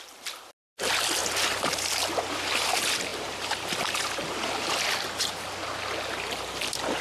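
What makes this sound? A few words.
creek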